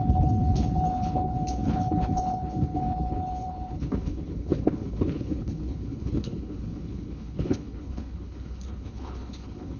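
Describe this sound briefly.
Car running at low speed, a steady low engine and road rumble heard from inside the cabin.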